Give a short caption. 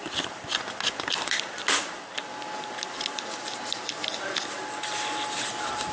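Handling noise from a capsule espresso machine being moved and turned by hand: a quick run of clicks, taps and rustles.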